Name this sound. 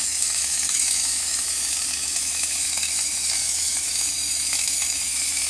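MIG welder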